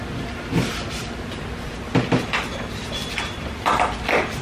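Hands pressing and smoothing a self-adhesive closed-cell foam insulation liner onto the inside of a car's trunk lid: scattered short rustles and soft knocks against the panel, the two loudest a little before the end.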